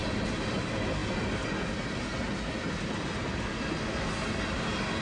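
Freight train of tank cars and covered hoppers rolling past: a steady rumble and rattle of steel wheels on the rails.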